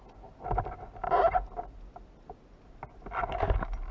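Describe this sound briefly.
Water noise from a diver moving in the sea: four bursts of churning and sloshing water.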